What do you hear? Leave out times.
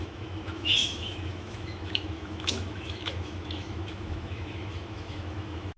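Spinach leaves being rinsed and squished in water, with drips, over a steady low hum and a few short high chirps.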